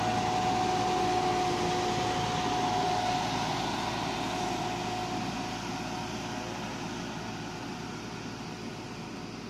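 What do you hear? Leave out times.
27 hp Kubota compact diesel tractor towing an electrostatic air-blast sprayer, engine and sprayer fan running together as a steady whine over a wide rushing hiss.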